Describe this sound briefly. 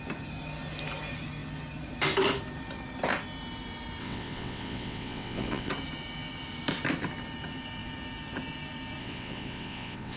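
Steady electric hum of bench equipment, with a few sharp clicks and knocks as the phone and its metal clamp fixture are handled and turned over.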